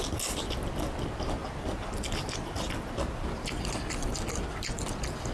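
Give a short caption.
Close-miked eating of instant noodles in hot soup: chewing and slurping with wet mouth sounds and many short sharp clicks scattered throughout.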